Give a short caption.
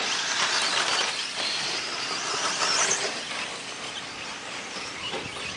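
Off-road RC cars racing on a dirt track: motor whines rising and falling over a steady haze of tyre and dirt noise.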